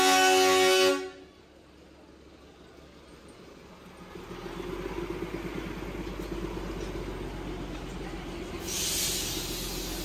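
Darjeeling toy train's horn sounding loudly, stepping up in pitch once and cutting off about a second in. Then the train runs with a low rumble that swells about four and a half seconds in, and a burst of hiss comes near the end.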